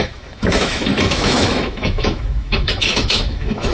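Gloved hands pushing and rubbing against a car's plastic engine undertray, creaking and scraping, with a sudden knock about half a second in.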